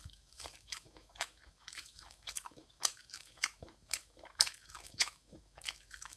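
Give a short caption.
Close-miked eating.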